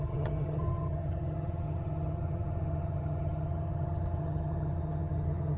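Caterpillar 299D2 compact track loader's diesel engine running steadily, with a steady whine over its low rumble, heard from inside the cab. A couple of faint clicks sound about half a second in.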